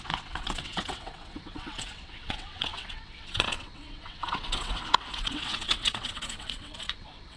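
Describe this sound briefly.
Plastic ball-in-track cat toy rattling and clattering as a cat bats the ball around the circular track with its paws: irregular clicks and rolling rattles in bursts, with short lulls between.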